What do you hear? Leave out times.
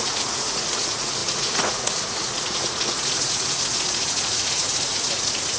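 Heavy rain falling steadily.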